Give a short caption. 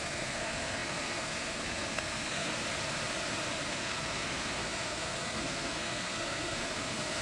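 Waterfall falling down a rock face: a steady, hissing rush of water and spray.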